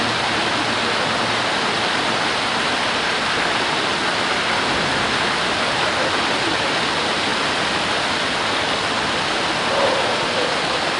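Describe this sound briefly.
Fountain of the Four Rivers.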